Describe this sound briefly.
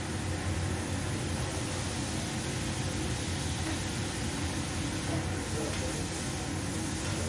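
Diced steak sizzling on a teppanyaki griddle over a steady low rumble.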